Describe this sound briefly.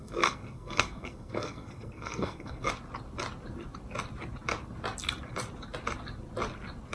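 Two people chewing mouthfuls of lime: faint, with many small irregular crunches and mouth clicks.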